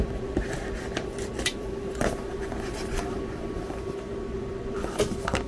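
Small plastic clicks and taps of oscilloscope probes and their cables being handled, with one sharp click a little over one and a half seconds in and two more near the end, over a faint steady hum.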